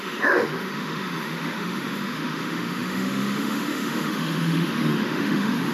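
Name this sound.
dog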